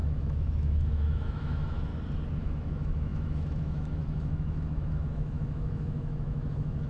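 Steady low engine and road rumble from a moving road vehicle, heard from on board as it drives along a mountain road.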